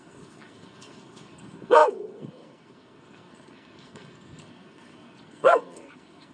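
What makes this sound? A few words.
dog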